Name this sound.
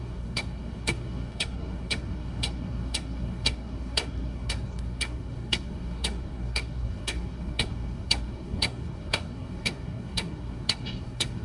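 ticking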